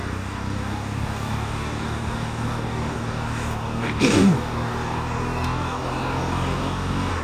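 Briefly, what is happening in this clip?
Triumph Bonneville T100 parallel-twin engine, on aftermarket exhausts, running at low speed while filtering through slow traffic.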